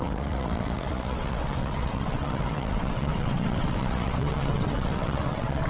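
Highway traffic going by: a steady road rumble, with vehicles swelling past a few times near the middle.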